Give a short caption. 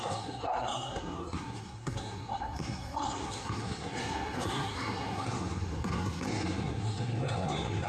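Basketball bouncing on a hard court during play, a run of short sharp bounces, with players' voices calling out around it.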